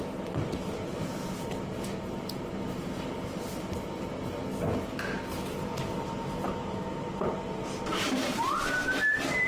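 A person whistling a tune, starting about three-quarters of the way in, with gliding and held notes. Before it there are a few light knocks, from dough being worked on a wooden bench.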